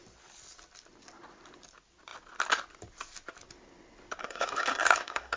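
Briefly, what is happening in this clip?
Small cardboard and plastic packaging handled and opened by hand.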